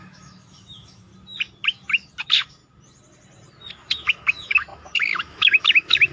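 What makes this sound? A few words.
striated grassbird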